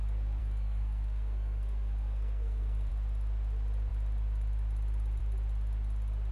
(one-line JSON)
{"title": "Berlin, C/O Photogallery - floor fan", "date": "2011-08-13 07:13:00", "description": "recorded with mics close to the blades of a floor fan in one of the exhibitions rooms", "latitude": "52.53", "longitude": "13.39", "altitude": "41", "timezone": "Europe/Berlin"}